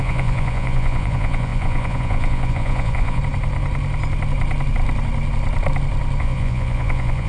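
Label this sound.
ATV engine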